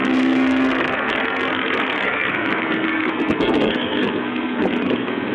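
Road and engine noise inside a moving vehicle's cabin: a steady hiss with a low engine hum that steps up in pitch about halfway through and drops again near the end.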